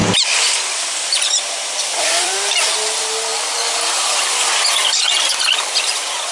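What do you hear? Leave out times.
Traffic on a rain-wet road: a steady hiss of tyres and engines that swells as a vehicle draws close.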